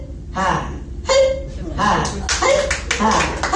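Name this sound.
audience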